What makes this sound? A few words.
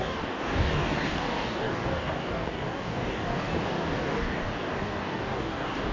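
waves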